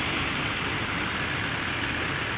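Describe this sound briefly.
Mahindra Arjun 555 tractors' diesel engines running steadily.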